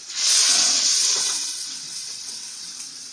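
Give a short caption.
Chicken cutlets frying in a pan of hot oil.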